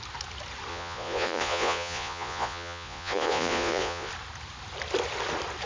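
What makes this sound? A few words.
water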